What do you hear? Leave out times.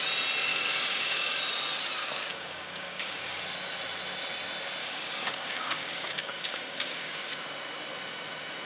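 Robotic cartridge shuttle of an HP StorageWorks 1/8 tape autoloader moving inside the unit, its small motors whirring with scattered mechanical clicks as it turns and travels along its track.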